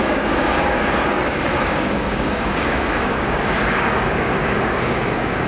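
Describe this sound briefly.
Airbus A380's four jet engines at takeoff thrust: a loud, steady rumble as it rotates, lifts off and climbs away.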